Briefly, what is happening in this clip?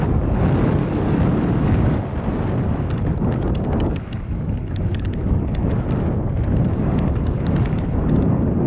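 Wind rushing over a helmet or body camera's microphone as a mountain bike rides fast down a dirt forest trail, mixed with the low rumble of the tyres rolling over the dirt.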